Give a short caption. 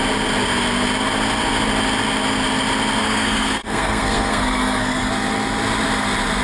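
Can-Am Renegade 800 XXC ATV's V-twin engine running under way at a fairly steady speed, its pitch rising and falling slightly with the throttle.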